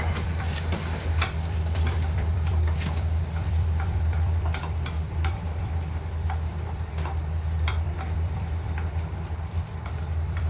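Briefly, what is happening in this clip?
Stir-frying in a pan: irregular light clicks and taps of a utensil against the pan over a steady low hum.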